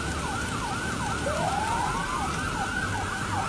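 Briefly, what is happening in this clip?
Emergency vehicle sirens over a steady rushing noise.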